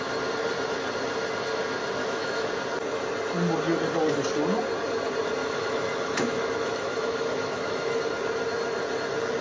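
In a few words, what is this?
lathe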